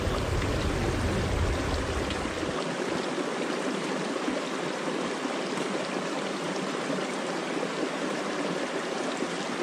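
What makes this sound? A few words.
stream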